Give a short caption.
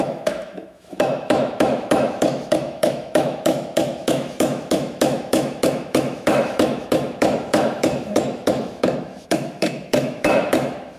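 Hand hammer striking a red-hot steel bar on an anvil.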